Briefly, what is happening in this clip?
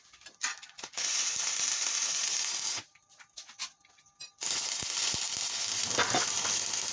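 Electric arc welding on steel.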